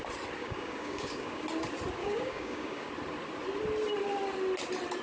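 Steel spoon scraping chopped onion and radish out of a steel bowl, with a few sharp metallic clinks against the bowl, the loudest near the end. A steady rumbling hum and faint wavering tones run underneath.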